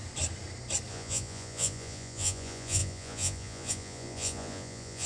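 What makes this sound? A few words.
scissors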